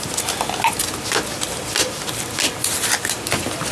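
A stack of shiny foil-finish basketball trading cards being thumbed through by hand, each card sliding off the stack with a faint snap, about two a second at an uneven pace.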